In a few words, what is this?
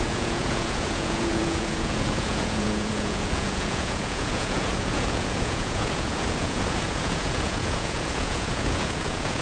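noise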